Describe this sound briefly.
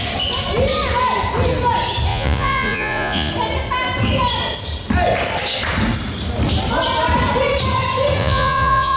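Basketball bouncing on a hardwood gym floor during live play, mixed with players' and spectators' shouts, all echoing in the gym.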